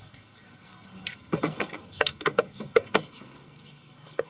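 A quick, irregular run of sharp metallic clicks and clinks, about eight of them over two seconds starting one and a half seconds in, from hand tools working on the side cover of an SYM motorcycle engine as it is loosened for removal.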